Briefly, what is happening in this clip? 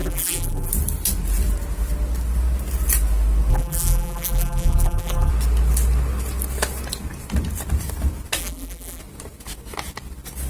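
Paper and card being handled and fitted together by hand.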